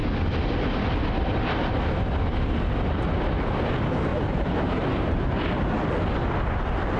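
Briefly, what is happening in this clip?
Airbus A350's Rolls-Royce Trent XWB turbofans running loud and steady at takeoff power through the takeoff roll and climb-out.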